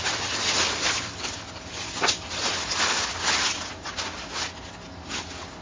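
Thin plastic bag crinkling and rustling in irregular bursts as it is handled and opened, with a few sharper crackles.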